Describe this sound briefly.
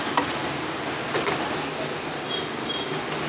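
Cleaver chopping meat on a thick wooden chopping block.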